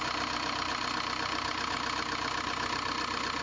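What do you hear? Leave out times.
Cummins 4BT four-cylinder turbo-diesel engine running steadily at idle.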